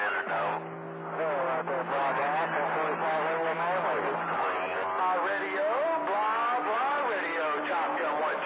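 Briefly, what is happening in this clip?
CB radio receiving channel 28 skip: static with garbled distant voices buried in it. Several steady whistle tones of different pitch come and go from overlapping carriers.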